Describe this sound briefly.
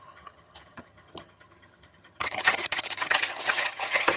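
A ceramic bowl set on a metal saucepan with a short clunk.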